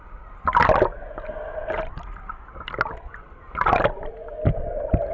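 Pool water splashing and gurgling against a camera held right at the water surface, with two loud splashes, about half a second in and about three and a half seconds in.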